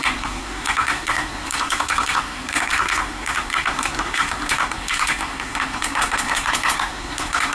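Clicky blue mechanical key switches on an AOC GK410 keyboard being pressed, a sharp click with each keystroke in quick runs of presses with short pauses between them.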